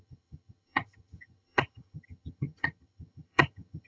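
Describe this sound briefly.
Knife rough-chopping garlic on a cutting board.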